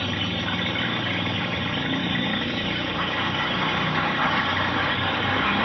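Steady mechanical engine-like drone with a low hum underneath, getting slightly louder about three and a half seconds in.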